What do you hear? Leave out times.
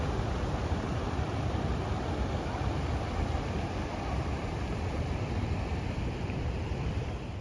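Large outdoor fountain.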